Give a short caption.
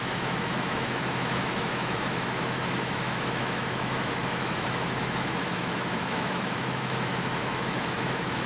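Fire engine running steadily with its pump engaged to supply the hose line: a constant rushing noise over a low, even hum that does not change.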